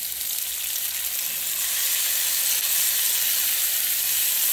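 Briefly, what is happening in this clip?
Pointed gourd and mustard paste frying in a metal kadai, sizzling steadily, with the scrape and clink of a perforated metal spatula stirring against the pan.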